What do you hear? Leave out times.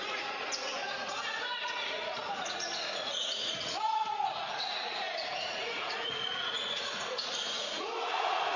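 Basketball game sound in a large gym hall: the ball bouncing on the hardwood court amid continuous voices from players and spectators.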